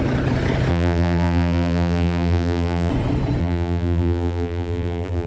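Cummins N14 diesel engine of a Freightliner Classic truck running steadily, an even low drone with no change in pitch.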